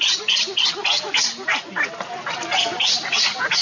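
Newborn pigtail macaque infant crying in distress, a rapid run of short high squeals at about four a second, left alone on the ground.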